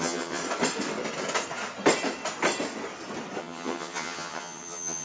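Passenger train running on its rails, heard from aboard a coach: irregular clacks and rattles of the wheels over the track. A high, steady wheel squeal starts near the end.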